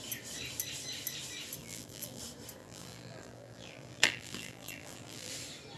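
Wooden rolling pin clicking and knocking against the rolling board as thin roti dough is rolled out, in irregular light clicks with one louder knock about four seconds in.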